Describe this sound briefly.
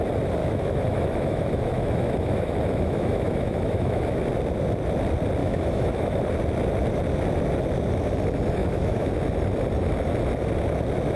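Apollo Jet Star flex-wing microlight trike in cruising flight, its engine and pusher propeller running at a steady drone mixed with rushing airflow on the exposed camera. The level does not change throughout.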